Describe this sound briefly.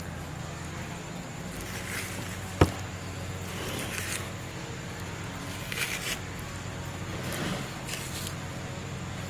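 Peeling the membrane off a raw rack of pork baby back ribs by hand on a plastic cutting board.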